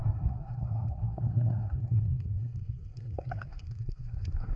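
Underwater ambience: a deep, churning rumble of water with bubbling and scattered small clicks.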